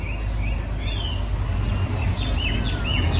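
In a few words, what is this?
bird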